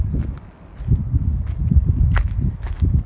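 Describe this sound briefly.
Footsteps walking over dry, rocky ground: irregular low thuds with a few sharp clicks of stones.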